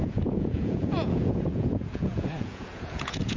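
Wind rumbling on a handheld phone's microphone, a steady low buffeting, with a few sharp handling clicks near the end.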